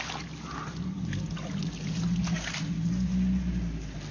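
A vehicle engine idling steadily, a little louder from about a second in, over wet scrapes and splashes as a plank is worked into a muddy, water-filled rut.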